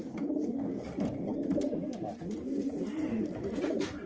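Several racing pigeons cooing at once, their low, rounded coos overlapping continuously, with a few short clicks among them.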